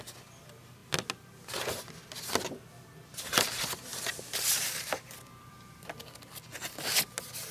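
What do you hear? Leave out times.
Paper greeting cards being drawn out of a store card rack, opened and slid back in: card stock and envelopes scraping and rustling in short, scattered bursts. A steady low hum runs underneath.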